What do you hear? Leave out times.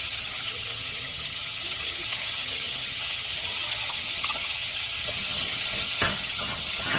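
Chopped onion sizzling in hot lard and bacon fat in a stainless steel pot.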